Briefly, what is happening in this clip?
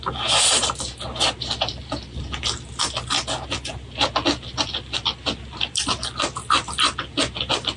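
Close-miked eating: a person chewing a mouthful of spicy mustard greens, rice and fried fish, with many quick wet clicks and crunches.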